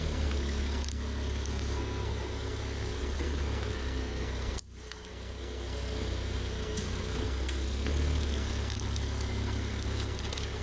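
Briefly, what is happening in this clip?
Car engine idling as the car creeps slowly forward, a steady low rumble with a few faint clicks.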